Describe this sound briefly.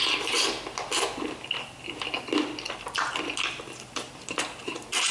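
Close-up eating sounds of a person slurping noodles and biting and sucking on chicken feet: a quick, irregular run of wet smacks and clicks from the mouth.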